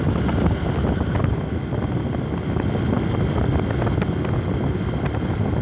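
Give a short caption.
Steady wind rush buffeting the microphone of a motorcycle riding at road speed.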